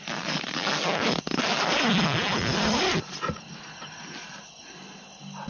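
A burst of rustling noise lasting about three seconds, then dying down to a low background.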